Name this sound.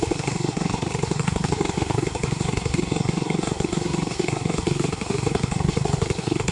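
motocross bike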